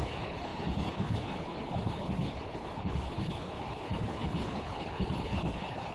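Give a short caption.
A freight train passing close by, its wagon wheels clacking over the rail joints in quick repeating groups of knocks.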